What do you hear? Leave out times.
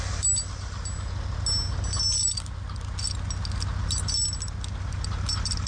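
A Stihl MS 261 chainsaw drops from high revs to a low idle, while a steel choker chain on a log clinks and jangles a few times.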